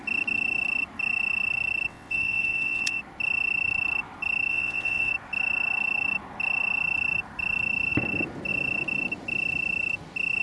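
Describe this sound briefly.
Male Italian tree cricket (Oecanthus pellucens) singing.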